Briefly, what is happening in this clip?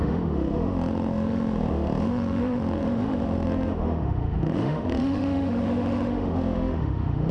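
Four-stroke motocross bike engine under hard riding, revving up and down through the gears with repeated throttle chops into the corners.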